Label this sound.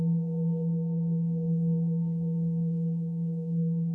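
bell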